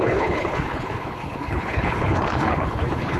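Wind buffeting a phone's microphone: an uneven, gusty low rush of noise that eases about one and a half seconds in and then builds again.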